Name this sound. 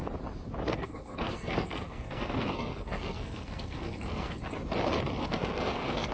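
skiing wind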